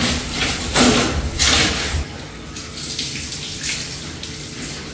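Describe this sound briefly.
Broom scrubbing a wet floor in repeated swishes, with water running.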